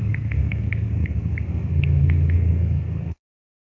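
Steady low rumble of background noise from an open microphone, with a run of about ten short high chirps, roughly four a second. The sound cuts off abruptly to silence about three seconds in.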